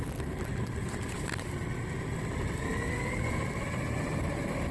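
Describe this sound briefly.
Onboard sound of a Traxxas Slash 4WD 1/10-scale electric RC truck at speed: the motor and drivetrain whine rising and falling in pitch with the throttle over a heavy rumble of tyres and vibration from rough pavement.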